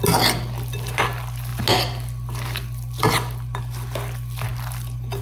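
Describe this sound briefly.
A utensil stirring shredded potatoes, broccoli and cheese sauce in a large glass mixing bowl, knocking and scraping against the glass in about eight irregular clinks.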